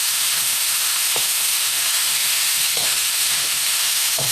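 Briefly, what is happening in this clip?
Rice stir-frying in a wok: a steady sizzle.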